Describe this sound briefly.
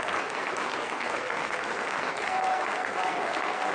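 Theatre audience applauding steadily, dense clapping throughout, with a few voices calling out now and then among it.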